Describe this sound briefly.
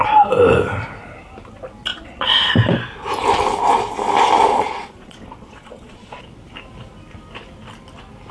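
Mukbang mouth sounds: a gulp of a drink.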